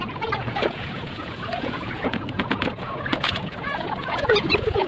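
Short clicks and knocks of one-handed quick-release bar clamps being squeezed and set against a wooden chair frame. A bird coos with low, falling calls about four to five seconds in.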